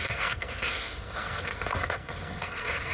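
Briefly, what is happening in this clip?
Paper rustling with a few light clicks and taps: the pages of a picture book being handled and turned.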